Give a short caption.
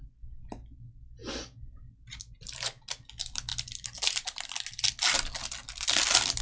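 A foil trading-card pack torn open and its wrapper crinkled.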